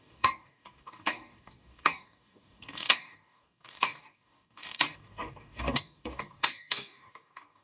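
Ratcheting combination wrench loosening the exhaust flange nuts: about a dozen sharp metallic clicks and clinks, one or two a second, each with a short ringing tail.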